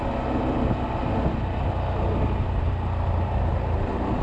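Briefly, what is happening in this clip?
A 2020 Honda Monkey's 125 cc single-cylinder engine running steadily at road speed as the bike is ridden.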